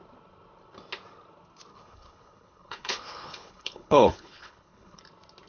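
A few faint clicks and light rubbing of small plastic parts as toy nunchucks are handled and fitted into an action figure's hands.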